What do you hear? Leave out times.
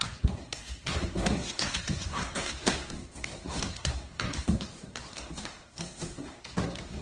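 A dog's claws clicking and skittering irregularly on a hardwood floor as it scrambles about, mixed with the knocks and scrapes of a large cardboard box being handled.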